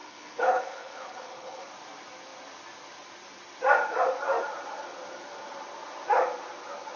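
A dog barking: a single bark about half a second in, a quick run of about three barks around four seconds in, and one more bark near the end, over a faint steady hum.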